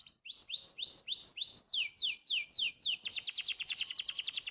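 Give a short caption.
Domestic canary singing: long runs of very fast trills and rapidly repeated falling notes, broken by a few short pauses.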